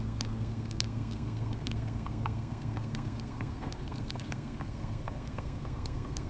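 A baby Syrian hamster nibbling and chewing food crumbs, making irregular tiny clicks and ticks, several a second, over a steady low hum.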